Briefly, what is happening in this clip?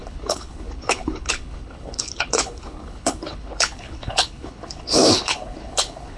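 A man chewing breaded fried pork cutlet close to the microphone: irregular crunches and wet mouth clicks, with a few louder bites spread through.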